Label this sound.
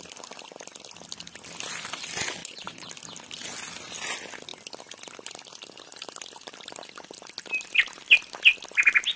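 pouring water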